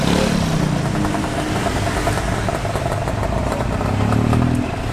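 Small engines of tuk-tuks and motorbikes running in close street traffic, one revving up about four seconds in.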